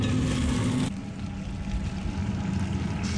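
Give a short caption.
Yoder YS640S pellet smoker running, its fan giving a steady hum and rush, with the turkey's juices sizzling and crackling on the hot grates.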